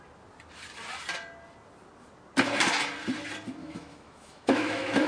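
Steel stove-pipe sections of a wood stove scraping and rattling against each other as they are pulled apart and fitted. There is a faint scrape about half a second in, then two loud metallic scrapes with a hollow ringing tone, one near the middle and one near the end.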